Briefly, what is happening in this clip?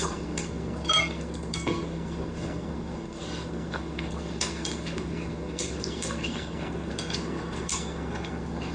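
Eating utensils clicking and clinking against ceramic soup bowls at irregular moments, a few of the knocks ringing briefly.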